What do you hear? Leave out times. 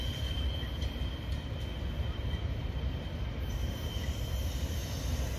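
A double-stack intermodal freight train's container well cars rolling past, steel wheels rumbling steadily on the rails.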